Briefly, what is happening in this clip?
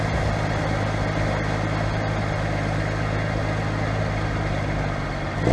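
JCB Fastrac 3230's Cummins diesel engine running steadily in the field.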